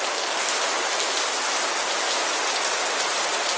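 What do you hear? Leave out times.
Heavy rain falling steadily: an even hiss with a fine, dense patter of drops and little low rumble.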